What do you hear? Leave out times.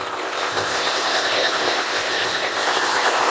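Surf breaking and washing up on a sandy beach: a steady rush of waves, with wind on the microphone.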